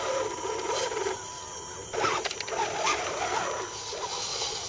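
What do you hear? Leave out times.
Small electric motors and gearboxes of RC scale crawler trucks whining as the trucks crawl over rocks and roots.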